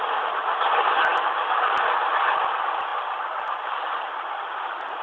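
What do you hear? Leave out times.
Freight cars of a manifest train rolling past: a steady rush of steel wheels on rail, with a few faint clicks.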